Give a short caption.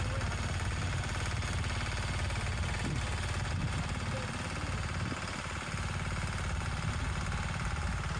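Swaraj 717 mini tractor's single-cylinder diesel engine running steadily as it drives a boom sprayer through the field.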